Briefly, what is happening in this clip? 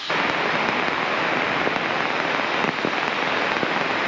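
Steady hiss of radio static from the aircraft's communication radio, the interference that marks this flight's recording. It is broken by a few brief dropouts.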